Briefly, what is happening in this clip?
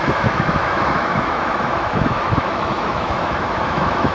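Steady rushing travel noise of a moving vehicle, with scattered low thumps of wind buffeting the microphone.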